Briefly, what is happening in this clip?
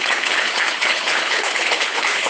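An audience applauding.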